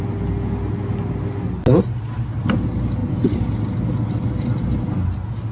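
Hard plastic parts of a washing machine's drive coupling (panja) being handled and fitted onto the gearbox shaft: one sharp clack about one and a half seconds in, then a couple of lighter clicks. A steady low hum runs underneath.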